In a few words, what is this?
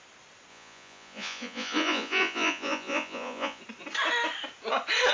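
laughter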